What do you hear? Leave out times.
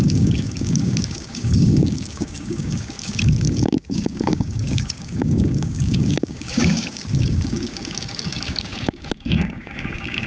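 Muffled water noise picked up by a camera underwater.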